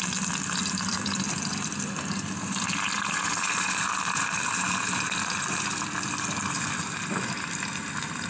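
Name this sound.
sizzling oil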